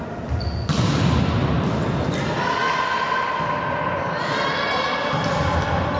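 A volleyball struck several times in a rally in a sports hall: sharp slaps and thumps of serve, passes and attack, the first and loudest about half a second in, each ringing on in the hall's echo. Long held pitched sounds carry on underneath.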